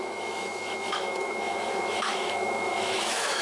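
Electric potter's wheel running steadily, with wet hands working the spinning clay. A few light clicks, and a swelling hiss near the end.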